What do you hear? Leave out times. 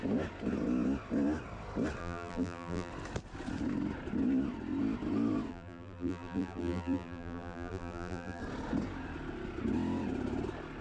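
Yamaha YZ250X two-stroke single-cylinder dirt bike engine revving up and falling back over and over as the throttle is worked on and off through tight woods single track.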